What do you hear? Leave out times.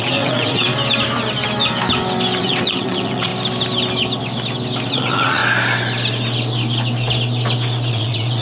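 A brooder full of young chicks peeping continuously in a dense chorus of short, high cheeps, over a steady low hum.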